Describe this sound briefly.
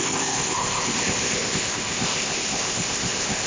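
Steady sizzle of chopped onion, tomato and green chilli frying in oil in a pan, with shredded parotta just added.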